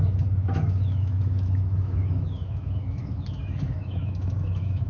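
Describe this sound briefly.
A steady low hum, with birds chirping in short falling calls over it and scattered sharp clicks.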